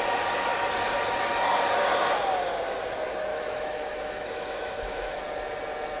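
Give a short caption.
Hair dryer running with a steady rush of air and a motor whine.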